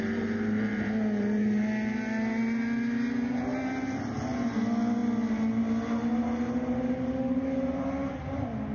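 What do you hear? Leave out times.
Historic Formula Junior single-seater racing cars at speed, more than one engine note overlapping in a loud, steady drone. The pitch climbs and drops back several times as the cars change gear and lift for the corners.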